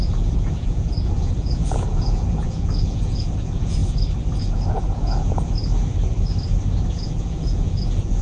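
Reef aquarium's circulation pumps and moving water running with a steady low hum and rush. Over it comes a faint, high, short chirp that repeats irregularly, about twice a second.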